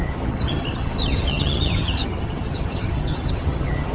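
Small birds chirping and trilling over a steady low rumble of outdoor ambience: quick high chirps and a short run of rapid notes about a second in.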